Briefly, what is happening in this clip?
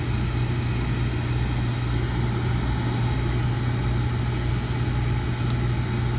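Oil burner firing steadily: a constant low hum with a rushing blower noise, its flame proven by the Carlin Pro X primary control, so the burner has lit and is running normally.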